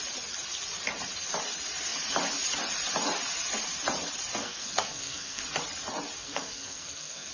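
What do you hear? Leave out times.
Sliced onions sizzling in hot oil in a kadhai (Indian wok).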